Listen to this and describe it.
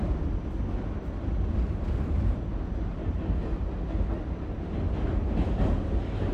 NYC Subway. A train express on northern Manhattan. 10 PM
Subway train off peak hours going Southbound on upper manhattan. Noisy car. A couple of stops. Some people chatter.